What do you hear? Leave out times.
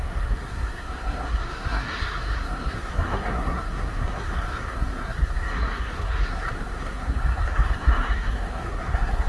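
Skis sliding and scraping over groomed snow on a downhill run.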